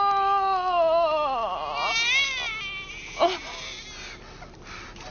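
Infant crying: one long cry that falls in pitch as it dies away, then a shorter wavering cry about two seconds in, and another cry starting at the very end.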